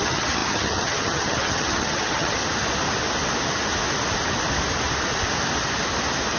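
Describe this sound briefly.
Mençuna waterfall: a steady, unbroken rush of falling water, an even hiss with no let-up.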